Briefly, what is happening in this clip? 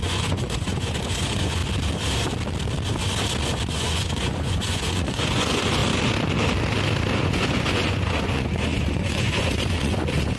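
Express passenger train running at speed, heard through an open carriage window: a steady rumble of wheels on the rails, with wind buffeting the microphone.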